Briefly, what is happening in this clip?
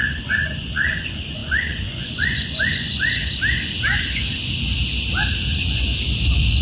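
Outdoor wildlife chorus.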